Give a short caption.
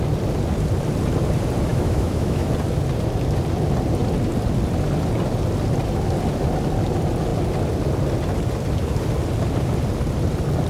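Wind buffeting the microphone: a steady low rumble with no breaks or distinct events.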